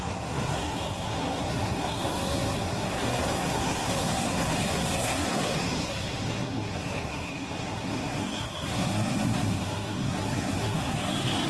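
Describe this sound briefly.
Autorack freight cars rolling past steadily, their steel wheels rumbling on the rails, with thin high-pitched wheel squeal coming and going.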